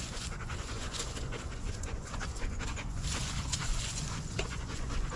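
A young Groenendael Belgian Shepherd dog panting, its breaths coming about two or three a second, with a few short sharp crackles among them.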